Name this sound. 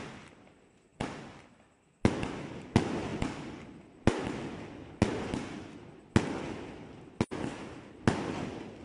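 fireworks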